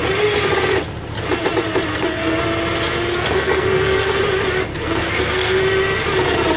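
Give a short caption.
Woodland Mills portable band sawmill's gasoline engine running steadily.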